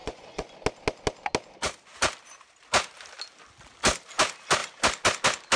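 Saiga-12 semi-automatic 12-gauge shotgun fired in rapid succession, well over a dozen shots in a string. The shots get louder about one and a half seconds in and quicken to about five a second near the end.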